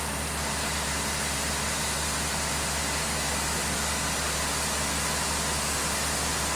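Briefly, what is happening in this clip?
Small Mitsubishi rice combine harvester running steadily at work: its engine and its cutting and threshing gear make a loud, even mechanical noise as it harvests rice.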